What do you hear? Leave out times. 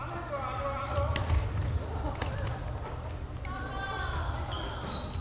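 Sounds of a basketball game on a hardwood gym floor.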